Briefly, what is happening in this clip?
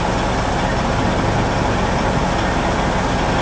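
A steady low engine hum over a constant hiss.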